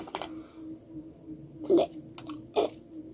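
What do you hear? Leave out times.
Scattered soft clicks and taps of hands handling and pulling apart a lump of homemade play dough close to the microphone, about seven separate ticks with no rhythm, over a faint steady hum.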